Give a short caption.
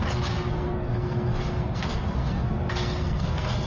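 An idling engine gives a steady low rumble with a constant hum.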